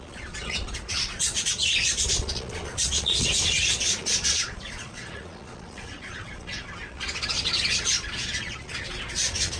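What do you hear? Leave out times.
A flock of budgerigars chattering, chirping and squawking, the busy chatter coming in waves with a few short, quieter lulls.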